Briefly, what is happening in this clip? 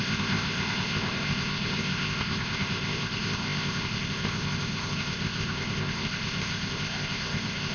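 Electric seed grinder motor running steadily, whirring as it grinds a seed mixture into fine powder.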